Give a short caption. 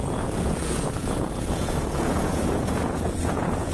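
Motorcycle engine running under way, with wind noise, heard from the rider's seat.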